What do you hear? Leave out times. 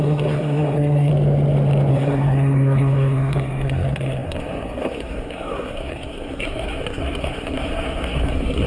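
Mountain bike descending a dirt and gravel trail: wind rushing over the helmet camera's microphone and tyres rolling on loose ground, with knocks and rattles over bumps.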